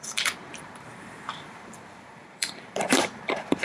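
Small plastic clicks and taps from handling a mascara tube, wand and compact mirror, with a sharper snap about three seconds in followed by a few quicker clicks.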